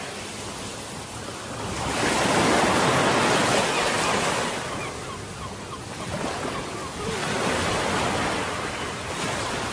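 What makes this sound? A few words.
ocean waves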